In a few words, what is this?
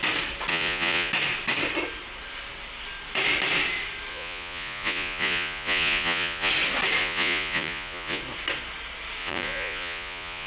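metal parts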